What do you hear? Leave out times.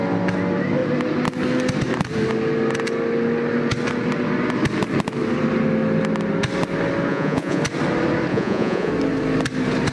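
Fireworks bursting overhead with many sharp bangs and crackles, over GT race car engines running hard on the circuit. The engine notes climb steadily and drop back at each gear change, several times over.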